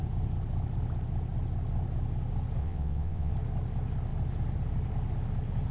Crewe St, Seahouses, UK - Grey Seal Cruise ...
Grey Seal cruise ... entering Sea Houses harbour ... background noise ... lavalier mics clipped to baseball cap ...